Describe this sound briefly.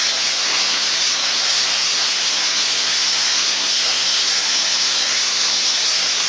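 Tall waterfall plunging onto rocks at its base: a steady rush of falling water.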